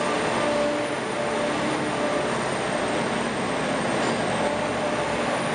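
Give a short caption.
John Deere 1600 Turbo Series II mower's Yanmar four-cylinder diesel engine running steadily, with a thin high whine over the engine noise.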